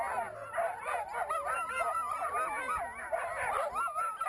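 Chorus of many sled dogs barking, yipping and howling at once, dozens of high wavering yelps overlapping without a pause.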